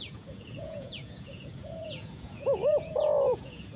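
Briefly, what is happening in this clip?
Spotted dove cooing: groups of short, low, rolling coo phrases.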